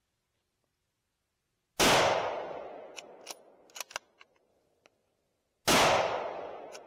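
Two rifle shots from a scoped .243 Winchester about four seconds apart, each with a long fading echo, then a few sharp metallic clicks as the bolt is worked to chamber the next round.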